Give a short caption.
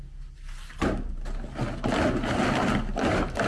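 Cellophane-wrapped hard candies rustling and clicking against each other and a plastic tray as a hand stirs and scoops through them, with scattered sharp knocks.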